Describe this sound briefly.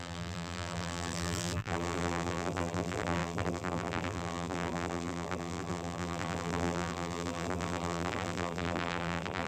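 Tractor's diesel engine running steadily under way, close to the microphone, with wind noise on the mic.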